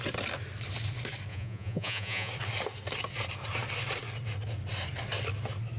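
Stiff scored paper being folded and creased by hand into a box, with many short crackles and scrapes, over a steady low hum.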